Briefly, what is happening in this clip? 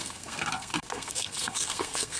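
Irregular wet slaps, taps and clicks of hands moving and rubbing whole scaled fish on a stainless steel tray.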